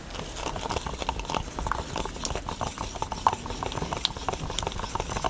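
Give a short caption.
Thickened white house paint being worked in a plastic cup.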